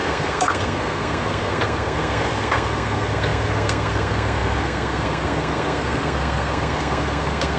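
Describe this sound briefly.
A few sharp clicks and knocks from handling a Hercules sliding miter saw, its head slid along the rails and its table adjusted, with the saw switched off. A low steady hum runs underneath.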